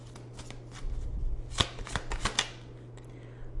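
A deck of tarot cards being shuffled and handled by hand: a run of quick, light card clicks and riffles, busiest about two seconds in.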